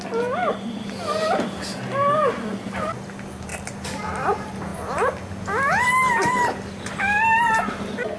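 Newborn American Staffordshire Terrier puppies squeaking and whining as they root for their mother's teats. It is a string of short, high calls that rise and fall, with a longer whine about five and a half seconds in and another near the end.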